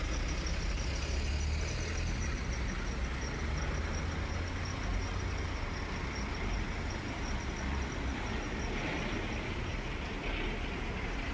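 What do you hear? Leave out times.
A slow line of trucks and recovery lorries passing, their diesel engines running at low speed with a steady low rumble.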